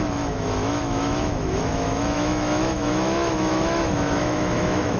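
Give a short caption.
Winged dirt sprint car's 410 V8 engine at racing speed, heard onboard, its pitch rising and falling over and over as the driver works the throttle through the turns, over the rush of wind and dirt.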